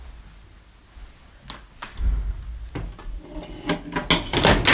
recorded in a house in Austria steps and doors cracking